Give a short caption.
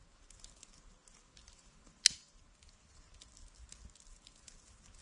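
Small campfire of dry twig kindling crackling as it catches.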